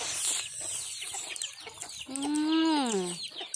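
Chickens clucking, with many short, high, falling chirps throughout. A little past the middle, a drawn-out voiced call, rising then falling in pitch for about a second, is the loudest sound.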